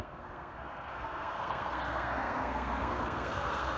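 Engine noise from an ATR 72 turboprop airliner moving along the runway: a steady rushing drone over a low rumble, growing gradually louder. A single sharp click comes a fraction of a second in.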